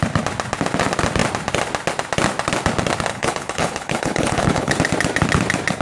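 Rapid, continuous blank gunfire from WWII machine guns and rifles, many sharp shots a second overlapping with one another.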